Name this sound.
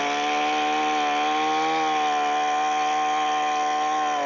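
chainsaw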